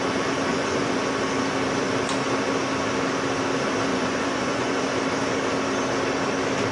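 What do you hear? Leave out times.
Metal lathe running steadily as it takes a turning cut along a steel jack screw: a continuous motor and gear hum with a steady low tone over the hiss of the cut.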